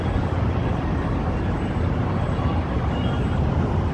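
Steady low rumble of city traffic noise, with no distinct bangs or voices standing out.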